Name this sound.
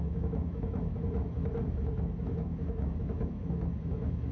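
diesel locomotive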